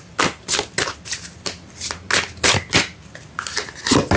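A deck of tarot cards being shuffled by hand: a string of short, irregular papery flicks and slaps, loudest near the end.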